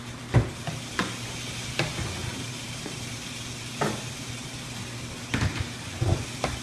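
Metal snake tongs clacking and tapping on a concrete floor: about eight sharp, irregular clicks, several bunched together near the end, over a faint steady low hum.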